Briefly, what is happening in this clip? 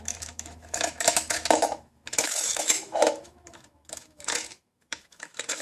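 Coin-operated dispensing mechanism of a Jelly Belly mini jelly bean machine being turned by hand: a run of irregular clicks and rattles as the coin and jelly beans move inside.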